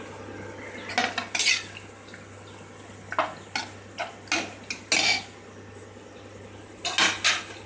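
Steel ladle clinking and scraping against the rim and sides of an aluminium pressure cooker as chopped tomatoes are tipped in and stirred into cooked dal. About a dozen sharp, irregular clinks come in small clusters.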